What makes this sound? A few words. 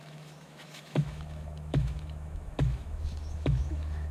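knocking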